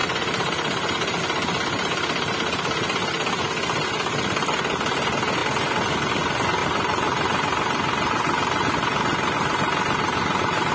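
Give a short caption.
Small motor of a homemade mini toy tractor running steadily with a buzzing rattle as it hauls and tips a trolley of soil.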